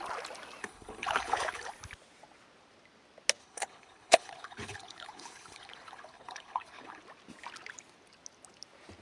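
Kayak paddle strokes, two swishing pulls through the water, then much quieter with three short sharp clicks about three and a half seconds in.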